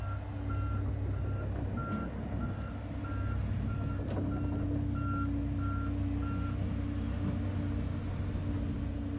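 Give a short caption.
Diesel engine of a Volvo EC210 crawler excavator running steadily under load as it digs, with a steady hydraulic-sounding tone over the engine drone.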